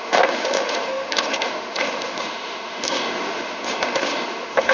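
Hands handling drafting tools on a cardboard board: a drawing compass, a paper strip and a marker. A few scattered light taps and clicks, the loudest about half a second in.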